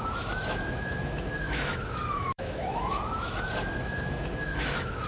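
Siren wail that climbs, holds high and slides back down, repeating about every three seconds, with a brief dead-silent break between repeats that marks a looped, edited-in clip.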